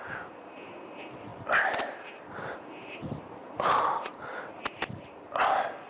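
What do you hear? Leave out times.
A man breathing hard from exertion.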